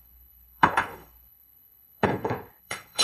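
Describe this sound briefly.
Kitchen handling sounds.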